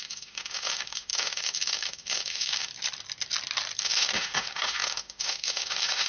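Thin clear plastic wrapping crinkling and rustling as it is handled and peeled off a diamond-painting stylus pen in its plastic tube, with a couple of sharp plastic clicks a little past the middle.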